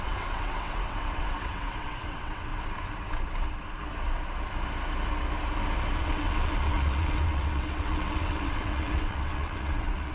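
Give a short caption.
Motorcycle engine running steadily while riding, with a constant low rumble and a steady hum.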